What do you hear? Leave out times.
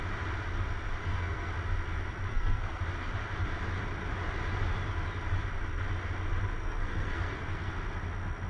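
Wind buffeting the microphone of a rider-mounted action camera as a mountain bike rolls along a paved road, a steady rushing rumble that swells and dips.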